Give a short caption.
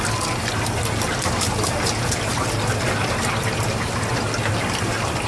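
Tap water running steadily onto a fish on a cutting board while a knife scrapes off its scales, giving a scatter of short sharp scraping clicks over the hiss of the water.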